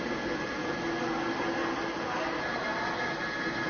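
Metal-cutting lathe running with a steady mechanical hum and a held whine, as the carriage feeds the tool along a steel bar during thread cutting.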